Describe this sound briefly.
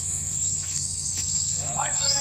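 Steady, high-pitched drone of insects in a mangrove forest, one unbroken shrill note throughout, with a few sharp knocks and brief bits of voices over it.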